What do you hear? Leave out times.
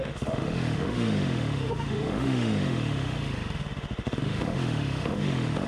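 Husqvarna 701's single-cylinder engine through an aftermarket Remus exhaust, under way and revving hard. Its pitch climbs and drops back several times as it pulls through the gears.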